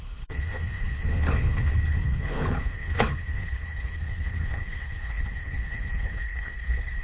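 A few sharp plastic clicks and knocks as a portable gas stove is handled in its opened hard plastic carry case, over a steady low wind rumble on the microphone and a thin steady high whine.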